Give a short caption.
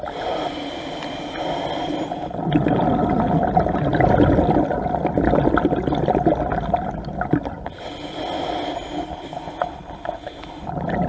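Scuba regulator breathing heard underwater: hissing inhales through the regulator alternate with bubbling exhales.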